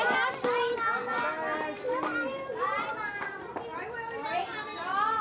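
A group of young children's voices chattering and calling out over one another, high-pitched and overlapping.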